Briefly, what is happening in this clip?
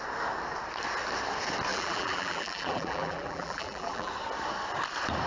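Ice hockey skates carving and scraping on the ice around the net, with sharp clacks of sticks and puck.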